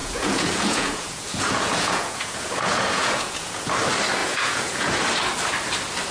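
Scattered soft knocks and rustles of objects being handled and people moving about, several separate short noises with quieter gaps between them.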